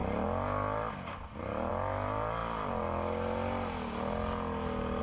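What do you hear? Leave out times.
Can-Am Outlander X MR 850 ATV's V-twin engine through a Yoshimura slip-on exhaust, running at steady trail speed with brief lifts of the throttle.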